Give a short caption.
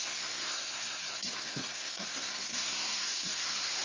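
Shredded cabbage being handled wet in a bucket of water gives irregular rustling and squelching.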